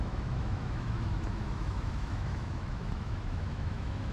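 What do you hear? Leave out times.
Steady city road traffic: vehicles passing on a rain-wet street, with tyre hiss and engine rumble.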